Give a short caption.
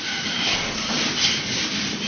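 Wooden rolling pin rolling over floured dough on a wooden board: a faint rubbing.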